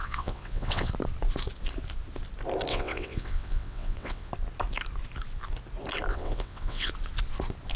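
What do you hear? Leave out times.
A person biting into and chewing a Bababam Sand ice cream sandwich, with many small sharp crackles scattered between softer chewing sounds.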